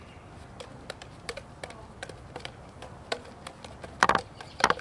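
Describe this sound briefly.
Juggling clubs slapping into hands and knocking against each other: an irregular scatter of sharp clacks.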